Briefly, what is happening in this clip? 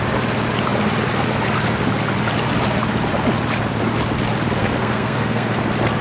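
Shallow floodwater running steadily over ground and road, with a few brief sharp clicks.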